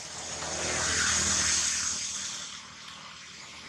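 A motor vehicle passing by: its noise swells to a peak about one and a half seconds in and fades away.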